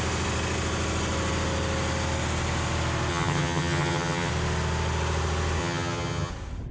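A tug's newly fitted Caterpillar marine diesel main engine running steadily on a test run, loud inside the engine room. Near the end the engine noise drops away sharply, leaving quieter wind.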